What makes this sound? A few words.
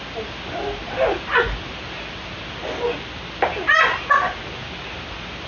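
human voice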